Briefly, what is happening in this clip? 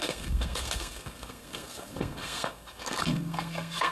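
Plastic shrink-wrap and card packaging crinkling and tearing as hands unwrap a box of trading card packs, mixed with scattered taps and clicks as packs and boxes are handled on a table. The sounds come in short, irregular bursts.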